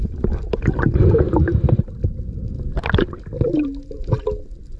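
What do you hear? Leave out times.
Muffled underwater sound picked up by a submerged camera: low rushing and gurgling of water with bubbles, broken by scattered sharp clicks.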